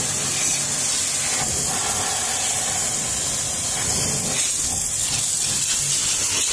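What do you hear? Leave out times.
StarQ W3 electric pressure washer spraying a steady high-pressure jet of water onto a car's body, a continuous loud hiss with a low steady hum beneath.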